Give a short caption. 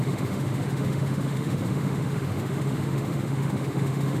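An engine running steadily at one speed, a constant drone with a strong low hum.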